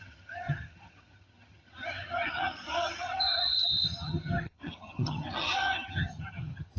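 Shouts and calls of footballers across the pitch. There is a short, high, steady tone about three and a half seconds in, and a quiet moment just before the voices start.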